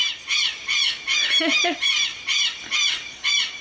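Southern lapwings (quero-quero) giving a rapid run of harsh, repeated squawking calls, about three a second. These are alarm calls at a small dog that has come onto their lawn.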